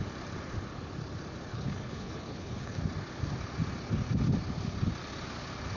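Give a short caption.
Steady distant jet rumble of a Boeing 737-200's JT8D turbofan engines on final approach.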